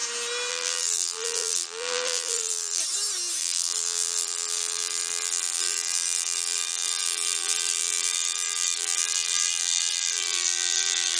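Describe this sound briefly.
Dremel rotary tool with an abrasive cut-off wheel grinding through a rusted exhaust flange bolt. Its high, steady motor whine sags and wavers in pitch while the wheel bites into the metal.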